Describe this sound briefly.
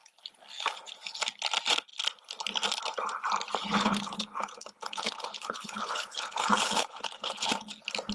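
Crinkling and rustling of toy packaging handled close up, in irregular crackles throughout: a small cardboard blind box opened and the foil blind bag inside pulled out and torn open.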